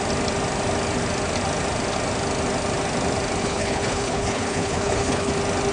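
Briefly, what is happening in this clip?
Steady flight-deck background noise of a Boeing 737 Classic cockpit: an even rush of fan and air noise with a constant mid-pitched hum, and a few faint clicks of panel controls early on.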